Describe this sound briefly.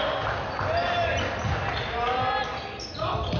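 Volleyball rally in a gymnasium: sharp hits of the ball.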